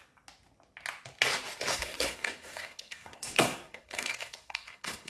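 Thin plastic bag crinkling on and off as a pack of dried tofu is handled and pulled out of it, starting about a second in.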